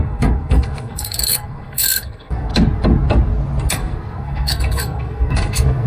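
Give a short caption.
Socket wrench working a bolt on a Mercedes Sprinter's rear brake caliper: irregular sharp metallic clicks and clinks.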